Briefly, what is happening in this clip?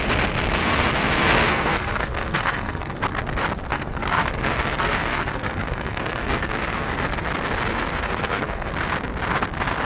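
Wind buffeting the microphone of a camera on a moving mountain bike, over a crackle of tyres rolling on a gravel track and the bike rattling.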